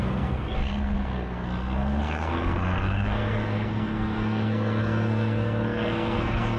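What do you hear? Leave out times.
Mercedes-Benz MB Trac 1500's six-cylinder turbo diesel running hard under load, pulling the tractor-pulling sledge.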